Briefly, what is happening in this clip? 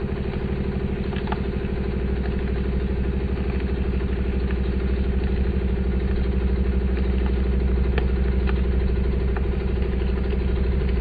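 Lelit Mara X espresso machine's vibratory pump humming steadily under pressure while it pulls a shot through a bottomless portafilter, with a few faint clicks over the hum.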